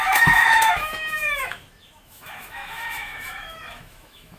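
Rooster crowing: one long, loud crow that falls in pitch at the end, followed a second later by a second, fainter crow.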